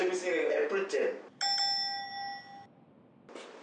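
A single bright bell chime, struck once and ringing for about a second before it fades out.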